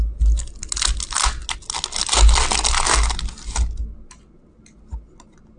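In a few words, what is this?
trading cards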